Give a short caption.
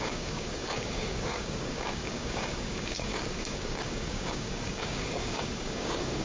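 Flamin' Hot Cheetos being bitten and chewed close to the microphone.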